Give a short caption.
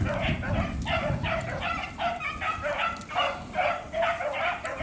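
Pack of beagles baying in quick, repeated cries while running a rabbit on scent.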